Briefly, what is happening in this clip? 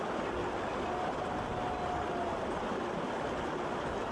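Steady rush of a shallow mountain stream running over rocks.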